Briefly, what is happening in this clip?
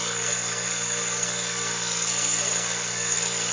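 Bench grinder motor running with a steady hum while a valve from a Honda F23A1 cylinder head is held against its wheel to scrub off carbon deposits, the grinding hiss swelling and fading as the valve is pressed on and turned.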